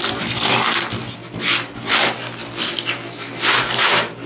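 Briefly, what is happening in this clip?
Cardboard boxes scraping and rubbing against each other, with plastic wrapping rustling, as a boxed item is worked out of a cardboard carton packed with thermocol: a string of short, irregular scuffs.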